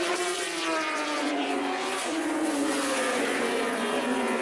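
1000cc four-stroke superbike engines at racing revs as the bikes pass one after another, the engine note of each falling as it goes by, a second bike's higher note coming in about two seconds in.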